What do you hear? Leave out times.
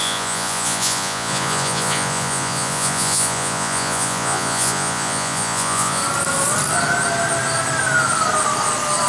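Backyard ambience: a high, fast insect trill keeps going, with a few short high peeps.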